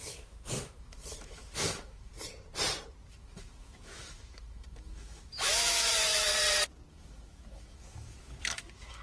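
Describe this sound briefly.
Cordless drill boring into metal in three runs.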